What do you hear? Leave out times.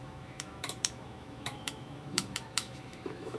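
Buttons on a flip-key car alarm remote being pressed over and over, giving short, sharp, irregular clicks with a little handling rattle. The remote is not working its lock and unlock commands because of a bad contact from cracked solder joints on its circuit board.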